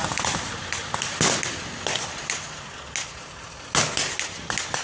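Scattered blank gunfire from a reenacted battle: irregular sharp shots, a few a second, some close and some farther off, with the loudest about one and a half seconds in and again near the end.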